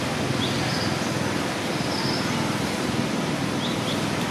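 Forest ambience: a steady hiss with a few faint, short, high chirps, a couple near the start and a pair near the end.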